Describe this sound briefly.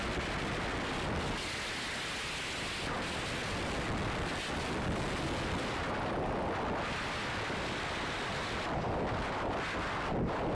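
Open ultralight aircraft in flight: its engine running steadily at a loud level, mixed with heavy wind rushing over the microphone.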